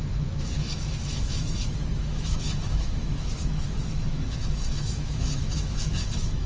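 Charcoal stick scratching on paper in short runs of quick strokes, with pauses between them, as shading is drawn in.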